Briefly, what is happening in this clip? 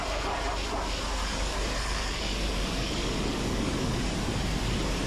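Pressure washer spraying water onto a manure spreader to clean it: a loud, steady hiss of spray over a low motor hum.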